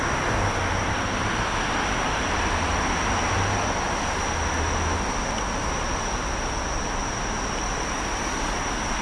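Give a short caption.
Steady road traffic noise from cars passing on a city avenue, with a low engine rumble that swells and fades as vehicles go by.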